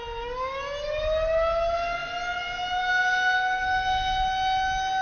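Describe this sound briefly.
Federal Signal 2001-130 outdoor warning siren sounding the attack signal.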